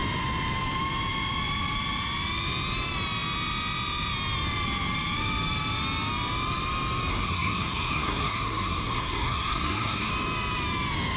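FPV quadcopter's brushless motors and propellers whining, heard from the action camera mounted on the drone: a high whine that drifts gently up and down with the throttle, over a low rushing of wind and prop wash.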